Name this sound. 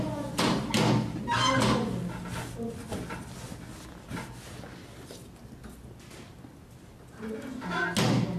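fabric handling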